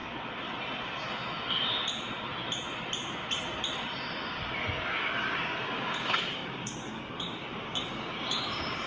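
Nature-video audio from a phone's speaker: a steady rushing noise with short high-pitched chirps repeating about every half-second.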